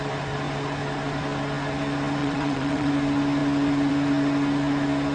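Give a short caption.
Over-the-range microwave oven running on its popcorn setting: a steady electrical hum with a low drone.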